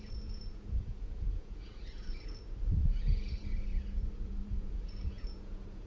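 Daiwa Legalis 1500 spinning reel being wound in on a lure retrieve: a steady low whir from about three seconds in, over irregular low thumps and a few faint, short high chirps.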